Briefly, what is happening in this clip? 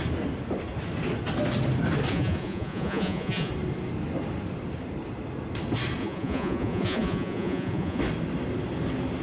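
JR Freight Koki 104 container flat wagons rolling slowly past, their wheels knocking over rail joints in irregular clacks over a steady rumble.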